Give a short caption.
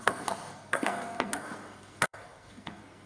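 Table tennis rally.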